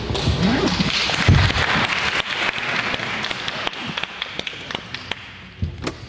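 Audience clapping, dense at first, then dying away into a few scattered claps in the second half.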